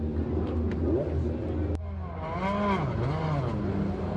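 Race car engines on the grid: a steady low drone, and from about halfway the revs rise and fall repeatedly, about twice a second, as the throttle is blipped.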